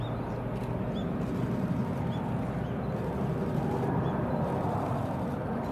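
Distant jet engine noise from the Mitsubishi X-2 Shinshin and its chase fighter flying overhead: a steady rumble, slowly growing louder. Faint short high chirps come about once a second.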